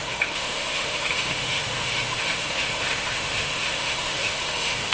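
Chicken pieces frying in oil with ground spices in a pot, a steady sizzle with fine crackling, as the masala is browned.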